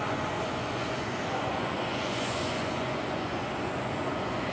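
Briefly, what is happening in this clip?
Jet aircraft engines running at an airport: a continuous roar with a steady high whine.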